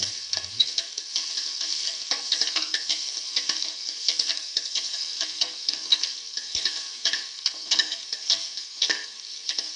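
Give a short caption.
Sliced onions and shallots sizzling in hot oil in a stainless steel pan, stirred with many quick scraping strokes against the pan.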